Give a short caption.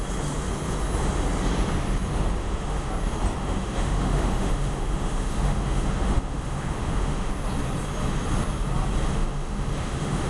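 Steady rumble inside an R142 subway car as the train runs through the tunnel: wheels on rail and undercar running noise, mostly low and heavy, with no let-up.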